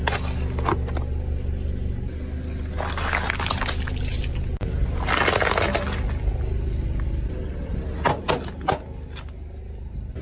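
A car tyre rolling over and crushing objects, with two drawn-out crunching, squashing stretches about three and five seconds in, then three sharp pops of small balloons bursting under the tyre, over a steady low hum.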